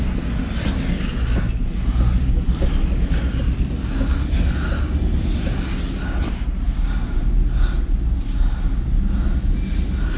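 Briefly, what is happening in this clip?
Ford F-150 pickup truck's engine running as the truck pulls away slowly, heard from inside the cab as a steady low rumble, with a few light clicks and knocks from the cab.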